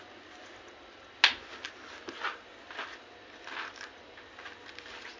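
Rose-ringed parakeet nibbling with its beak: a sharp click a little under one and a half seconds in, then a scatter of soft crunching clicks.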